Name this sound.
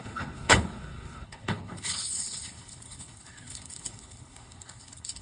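smoker door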